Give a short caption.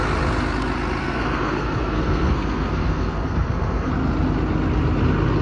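Doosan 255LC-V excavator's diesel engine running steadily at a low idle.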